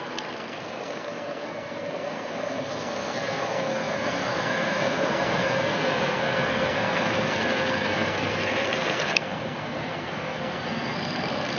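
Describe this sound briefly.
A 1/16-scale RC excavator's 3D-printed hydraulic pump and drive running under load: a steady mechanical noise with a thin whine.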